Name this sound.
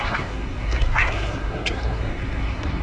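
rooster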